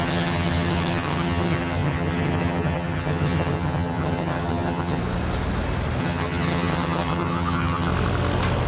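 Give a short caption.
Street traffic: motor vehicle engines running with a low steady hum, the noise swelling and fading several times as vehicles pass.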